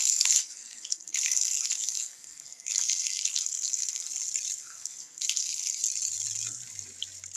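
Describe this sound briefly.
Water running from an outdoor wall tap and splashing over cupped hands and a face being washed.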